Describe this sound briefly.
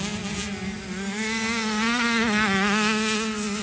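Motocross bike engines revving up and down during a race, pitch rising and falling with each throttle change.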